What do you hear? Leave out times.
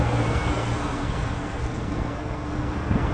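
Outdoor street ambience heard from a moving bicycle: a steady wash of road traffic and wind noise on the microphone, with low rumbling swells several times.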